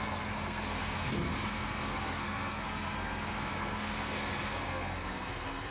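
Steady low hum of a heavy diesel engine running as the boat hangs from the crane. A single sharp knock about a second in, and a brief high-pitched squeal near the end.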